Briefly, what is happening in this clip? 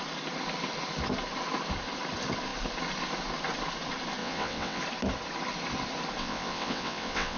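Kitchen knife cutting a root vegetable on a wooden chopping board, with sharp knocks of the blade and pieces on the board.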